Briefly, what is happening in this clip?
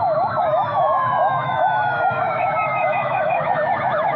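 Several police vehicle sirens sounding at once as a convoy passes.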